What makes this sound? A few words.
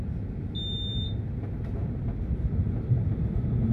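tram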